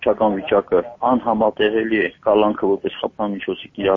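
A man speaking Armenian over a telephone line, his voice thin and narrow as a phone call sounds.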